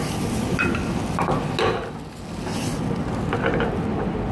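Tomato paste sizzling in a frying pan as a wooden spatula stirs and scrapes it, with scattered sharp knocks of the spatula against the pan, the loudest about one and a half seconds in and another near the end. The paste is being fried briefly to cook off its sourness and astringency.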